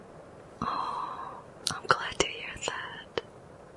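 Soft whispering in two short stretches, with a few small sharp clicks in between.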